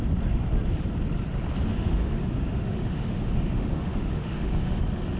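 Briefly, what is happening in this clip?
ICON A5 amphibious plane's Rotax four-cylinder engine and pusher propeller running steadily as it taxis on the water, a continuous drone.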